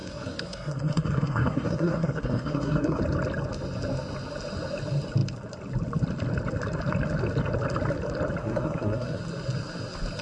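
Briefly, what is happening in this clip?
Bubbling and gurgling water heard underwater during a scuba dive, most likely from a diver's regulator exhaust bubbles, swelling and fading in waves.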